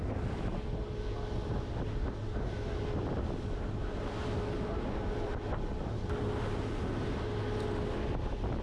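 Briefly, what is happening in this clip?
Fishing boat running at speed on open water: a steady engine drone and rushing water under heavy wind buffeting on the microphone.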